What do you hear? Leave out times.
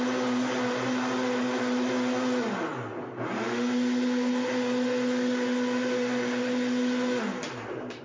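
Mallory countertop blender running, puréeing chopped cashew apples with water for juice.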